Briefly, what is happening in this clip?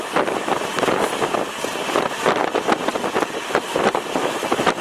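Steady rushing noise with a dense, rapid clatter from a fast-moving Indian Railways train, heard from aboard: wheels running on the rails, with wind.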